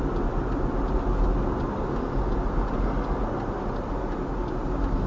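Steady low road and engine rumble of a car driving, heard from inside the car by its dashcam.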